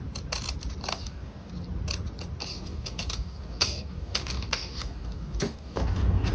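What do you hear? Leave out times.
Scissors snipping through a sheet of grid paper.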